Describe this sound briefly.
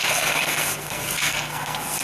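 Plastic strapping strips rustling and crinkling in irregular short bursts as they are pulled and threaded by hand through a woven strap basket, over a faint steady low hum.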